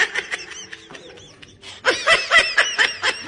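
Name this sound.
dog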